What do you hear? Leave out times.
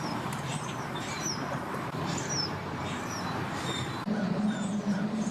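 Steady outdoor engine noise from the ramp.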